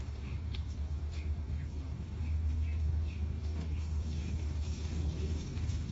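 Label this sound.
bird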